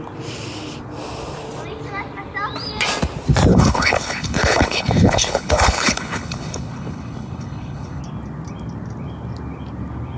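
A person jumping down from a low brick ledge onto grass: a loud thud of landing a little under four seconds in, followed over the next two seconds by several more knocks and rustles of feet on the grass, then a quiet outdoor background.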